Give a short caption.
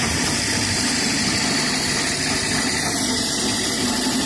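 Electric walk-behind floor grinding machine running steadily as it is pushed across a concrete roof slab: a loud, continuous grinding noise over a low motor hum.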